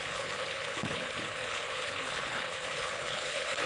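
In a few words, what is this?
frying food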